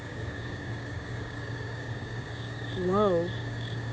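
Night chorus of insects and frogs: a steady high drone with a rhythmic chirp about three times a second over a low steady hum. About three seconds in, a person gives a short wavering hum.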